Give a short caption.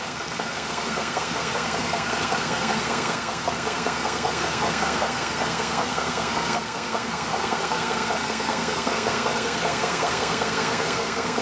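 Colchester screw-cutting metal lathe running under power, its gears and leadscrew driving the carriage as the tool takes a thread-cutting pass, with the tool only just catching the work.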